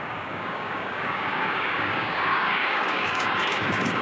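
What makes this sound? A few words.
jet airliner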